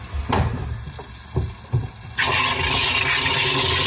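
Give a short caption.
SodaStream carbonator injecting CO2 into a bottle of Gatorade.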